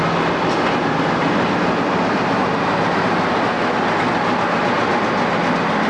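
Two British Rail Class 58 diesel locomotives working together at close range: the steady running of their Ruston Paxman V12 diesel engines, a continuous low drone over general rolling noise.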